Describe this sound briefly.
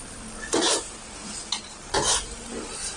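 Stainless steel ladle and spatula scraping and knocking against a steel wok as fried rice is stirred and tossed.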